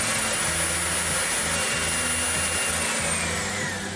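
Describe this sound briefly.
Agaro Supreme cordless stick vacuum's 400-watt brushless DC motor running while its suction-mode button is pressed.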